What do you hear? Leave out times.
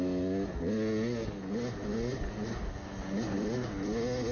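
Yamaha YZ250X two-stroke single-cylinder dirt bike engine being ridden hard, revving up and easing off again and again, its pitch climbing with each burst of throttle.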